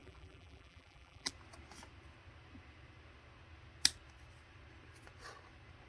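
Trading cards handled and dealt off a stack: three short sharp clicks, about three seconds apart, as single cards are flicked off and slap down on the table, the loudest a little past halfway, with faint card rustling between.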